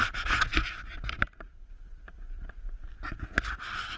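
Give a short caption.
Skis scraping and chattering over tracked, packed snow as the skier descends, a rough irregular hiss.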